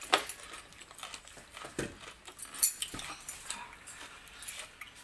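Table sounds of a meal eaten by hand from steel plates and bowls: a few sharp light knocks and clinks of metal dishware as rice and curry are mixed and picked up.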